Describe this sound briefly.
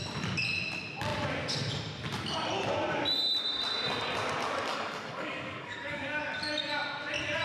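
Basketball being dribbled and bounced on a hardwood gym floor during play, over players' and onlookers' voices calling out throughout. It all echoes in the large gymnasium.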